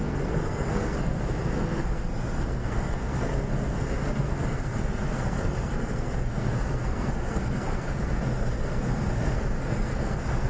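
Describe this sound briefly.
2014 Ford Fiesta ST with its 1.6-litre turbocharged four-cylinder running hard at track speed, heard from inside the cabin: steady engine, tyre and wind noise, with the engine note shifting in pitch now and then.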